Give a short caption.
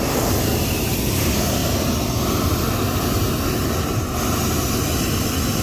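Hot-air balloon propane burner firing in one long, steady, unbroken blast.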